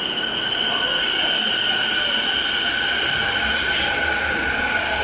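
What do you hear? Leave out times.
Toei Shinjuku Line subway train pulling out of an underground platform: two steady high squealing tones over a running rumble.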